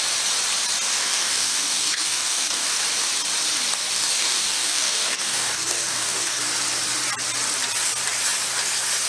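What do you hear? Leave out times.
Meat rolls sizzling steadily on a hot flat-top griddle, with a few sharp clicks of metal tongs on the plate.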